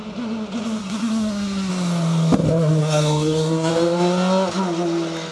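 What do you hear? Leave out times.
A rally car's engine at high revs driving past close by.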